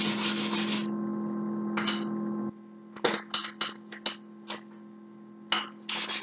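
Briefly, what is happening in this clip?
Soft pastel chalk scrubbed against tinted card in rapid back-and-forth strokes, colouring in stripes.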